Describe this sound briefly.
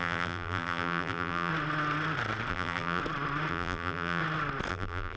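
Off-road motorcycle engine running hard, heard up close from the rear fender.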